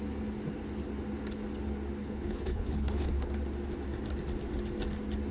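Light metallic clicks and ticks of lock-picking tools being handled at a dimple lock cylinder, clustered through the middle, over a steady low background hum.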